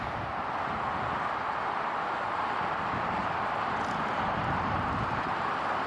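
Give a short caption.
Light-rail trolley train running on the track, a steady rushing noise.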